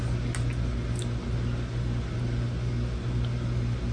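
Steady low hum with a faint hiss, with a few faint ticks in the first second or so.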